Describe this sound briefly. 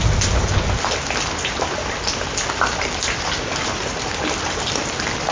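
Rain falling steadily.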